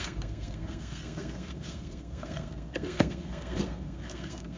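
Nylon webbing cam strap being worked through its metal cam buckle and pulled snug around aluminium rod tubes and frame: faint rustling of webbing and handling, with two sharp clicks about three seconds in.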